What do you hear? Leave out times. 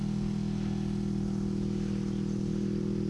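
Kawasaki Vulcan S 650's parallel-twin engine through a Delkevic 550mm slash full exhaust, heard from the rider's seat while riding. The exhaust note holds steady.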